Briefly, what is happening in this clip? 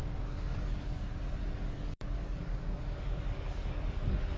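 Steady low rumble with a faint even hum from the research icebreaker Polarstern under way through sea ice, heard on the open deck.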